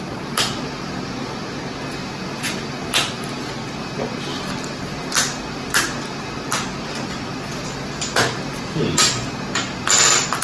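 Sleeved trading cards being handled and set down on a playmat-covered table: about ten sharp, scattered clicks and taps, with a brief rustle of cards sliding near the end, over a faint steady hum.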